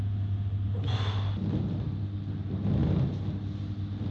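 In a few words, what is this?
exercise movements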